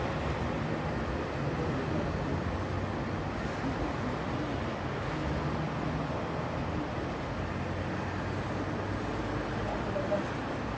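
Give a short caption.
Steady background rumble of road traffic with a low hum.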